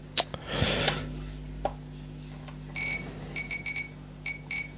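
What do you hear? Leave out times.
Radiomaster Boxer radio transmitter giving faint, short, high beeps as its buttons are pressed.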